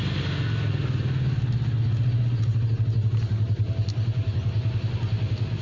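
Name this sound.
engine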